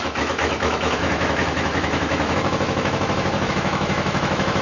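Massey Ferguson 210-4 tractor's diesel engine running steadily just after a glow-plug start, with an even, rapid beat.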